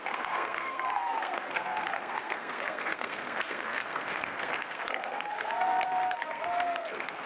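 Audience applauding, dense clapping with voices cheering and whooping over it.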